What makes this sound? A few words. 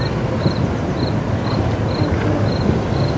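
insect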